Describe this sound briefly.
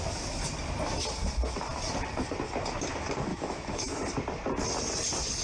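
Electric commuter train passing close by, its wheels clattering over the rails in a dense run of irregular clicks over a steady rush of noise. Wind is buffeting the microphone.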